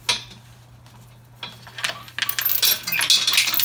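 Steel lifting chain on an engine hoist clinking and rattling as it is handled, with one sharp click shortly after the start and a dense jangling over the last second and a half.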